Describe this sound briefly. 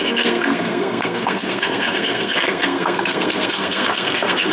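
Garlic being grated on a flat metal hand grater.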